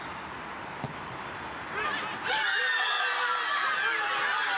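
Young voices shouting on a football pitch, with one sharp knock of a football being kicked about a second in; about a second later many high voices shout together and keep going.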